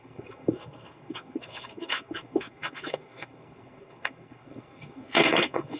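Felt-tip marker writing on a cardboard box lid: a run of short scratchy strokes. About five seconds in comes a louder scrape lasting about a second as the box is moved on the table.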